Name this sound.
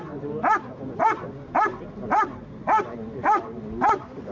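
dog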